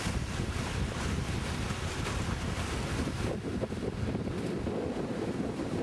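Wind buffeting the microphone over water rushing and splashing along the hull of a sailing catamaran under way, a steady rush of noise.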